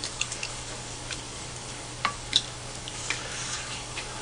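A handful of faint, scattered clicks of spoons and chopsticks against bowls and soft eating sounds, over a low steady hum.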